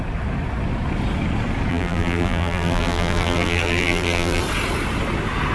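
Steady low rumble of wind buffeting the microphone while cycling along a paved road, with a haze of tyre and road noise.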